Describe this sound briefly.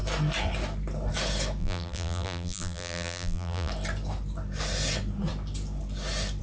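Close-up chewing and crunching of crisp raw vegetables.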